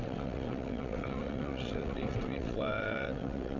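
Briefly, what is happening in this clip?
Steady road and engine noise inside a moving car's cabin, picked up by a camera's weak built-in microphone.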